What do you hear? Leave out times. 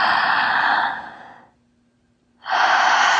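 A woman's strong breaths through the mouth, paced for breathwork.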